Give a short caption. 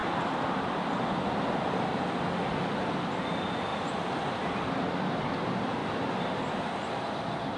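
Lexus NX SUV accelerating away.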